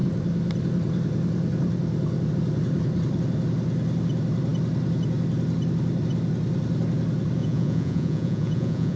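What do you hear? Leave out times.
Toyota 3UZ-FE 4.3-litre V8 idling steadily.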